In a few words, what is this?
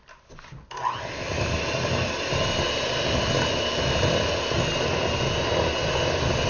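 hand mixer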